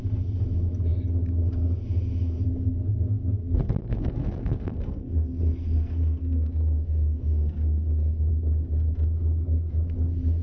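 Low, steady hum and rumble inside a Poma four-seat detachable gondola cabin running along its haul rope. About three and a half seconds in, a short clattering rumble as the cabin's grip rolls over the sheaves of a line tower; after that the hum comes back, throbbing at an even rate.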